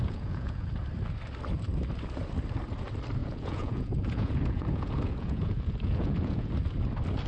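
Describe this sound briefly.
Wind rumbling on the microphone of a camera riding on a bike, mixed with the bike's rattles and knocks over rough trail.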